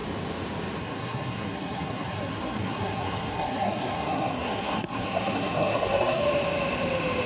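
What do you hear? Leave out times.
Mumbai Metro electric train pulling into an elevated station platform: a steady rumble of wheels on the track, with a motor whine falling in pitch as the train slows.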